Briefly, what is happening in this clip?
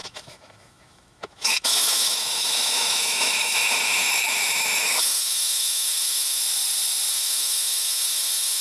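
Compressed air hissing out of the drain valve on the bottom of a Craftsman 30-gallon air compressor tank, blowing out water that has built up in the tank.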